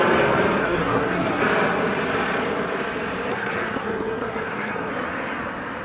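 Twin-engine business jet flying away overhead: a steady jet rush with a low hum that fades gradually as it recedes.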